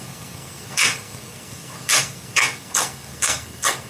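Six sharp kissing smacks from a woman's lips, her hands held to her mouth: one, then after a pause five more about half a second apart.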